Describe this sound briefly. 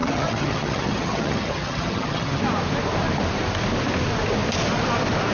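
Reverberant indoor velodrome sound: a steady rush from a pack of track bikes circling the wooden boards.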